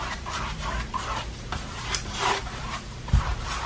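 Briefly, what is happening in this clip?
Paintbrush bristles scrubbing black acrylic paint across a stretched canvas in quick back-and-forth strokes.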